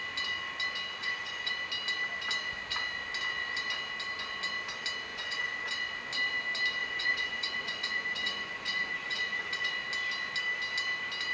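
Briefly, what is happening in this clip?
Japanese railway level-crossing alarm ringing steadily, a fast, even run of pitched dings, while an old electric railcar approaches the crossing slowly.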